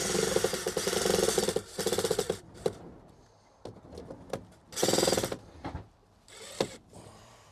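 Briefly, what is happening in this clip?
Cordless drill driving screws into a truck's steel door frame.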